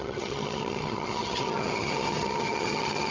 The station of the MCC "Ploshad Gagarina". You can hear people talking on the platform, the train pulls up, announces its arrival, the doors open, people are actively walking, then the doors close and the train leaves. You can hear people talking again. Covered platform.
Центральный федеральный округ, Россия